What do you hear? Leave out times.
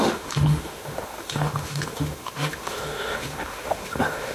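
People eating rice and curry by hand.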